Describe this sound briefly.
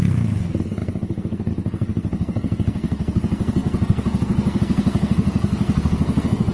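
Mutt Fat Sabbath's air-cooled single-cylinder engine idling steadily.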